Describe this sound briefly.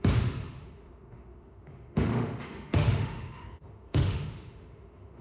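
A basketball bouncing: five sharp bangs, irregularly spaced, each trailing a long echo of a large gym hall.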